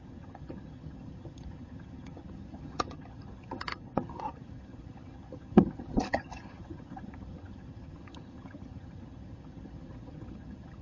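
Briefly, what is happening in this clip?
Knocks and clatters from a metal bucket of water and gear being handled on a wooden boat deck, over a steady low rumble.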